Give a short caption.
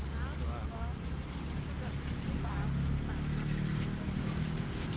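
A steady low engine rumble, growing somewhat louder in stretches, under indistinct voices talking in the background.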